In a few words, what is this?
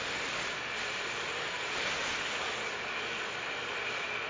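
factory machinery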